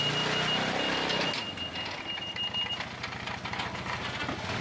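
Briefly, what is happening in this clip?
Linhai Dragon Fly 400 4x4 ATV engine running as the quad pushes a snow plow blade.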